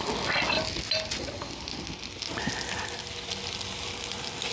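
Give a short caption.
Corn fritters sizzling steadily in shallow oil in a skillet.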